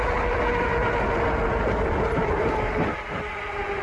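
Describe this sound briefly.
Electric hub-motor whine from a dual-motor e-bike, slowly falling in pitch as the bike loses speed, over a steady rumble of wind and tyres on the road.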